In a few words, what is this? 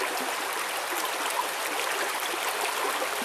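stream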